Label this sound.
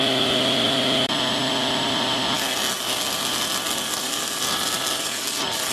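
wood planer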